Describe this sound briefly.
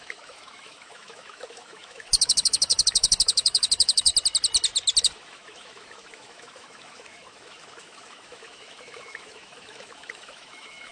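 Recorded songbird calls.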